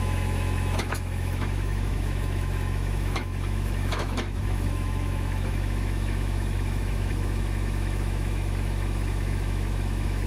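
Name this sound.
tractor engine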